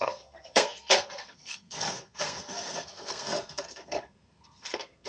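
Dry pine bark pieces rustling and clattering as they are handled on a black plastic saucer, with two sharp knocks about half a second in.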